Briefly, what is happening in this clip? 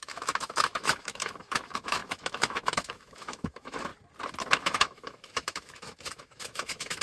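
Thin plastic reflector sheet of an LED TV panel crackling and rustling as it is handled and lifted off the backlight.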